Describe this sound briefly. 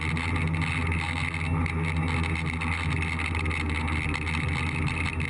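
A radio-controlled tricopter's three electric motors and propellers buzzing steadily, heard close up from the craft's own camera.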